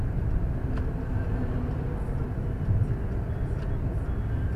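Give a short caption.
Steady low rumble of road and engine noise inside a moving car's cabin at highway speed, picked up by a windscreen dashcam's microphone.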